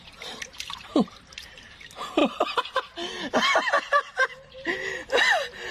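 Water splashing and dripping, then a man's excited, high-pitched laughter in short bursts from about two seconds in.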